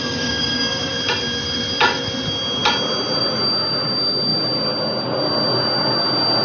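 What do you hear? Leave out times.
Steady rushing noise of fired foundry pit furnaces running, with a thin high whine over it and a few sharp metal clinks.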